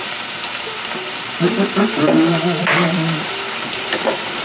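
Diced peppers, onion, pear and garlic sizzling in butter in a skillet: a steady frying hiss. Around the middle there is a brief low hum-like tone and a few light clicks.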